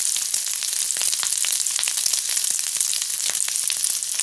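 Bacon sizzling on a flat-top griddle: a steady frying hiss with frequent sharp crackles and pops.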